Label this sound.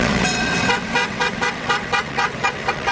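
vehicle horn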